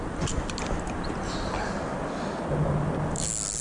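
Spinning reel being cranked to bring a hooked catfish up from deep water: a few sharp clicks in the first second or so, then a steady whir from the reel from about three seconds in. A loud hiss starts near the end.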